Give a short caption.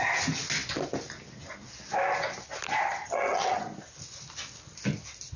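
Puppies making short yips and play growls in about four brief bouts while tugging at a toy, with a few sharp clicks in between.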